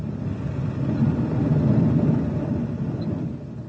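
Light bush plane on a dirt airstrip: a steady rumble of engine and rolling wheels that swells in the middle and fades near the end.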